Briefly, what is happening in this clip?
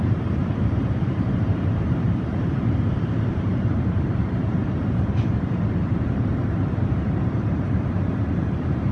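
Steady in-flight cabin noise of an Airbus A380 at cruise: an even rush of airflow and engines, heaviest in the low range.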